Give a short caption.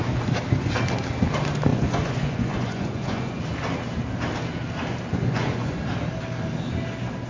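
Hoofbeats of a horse cantering on sandy arena footing, a quick, uneven run of strikes.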